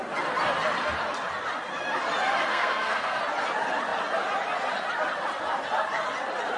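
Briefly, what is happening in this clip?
A short click.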